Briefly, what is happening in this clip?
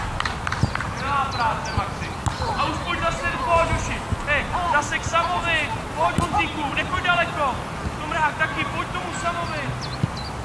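Children's voices calling and shouting on a football pitch, with a few sharp thuds of a football being kicked.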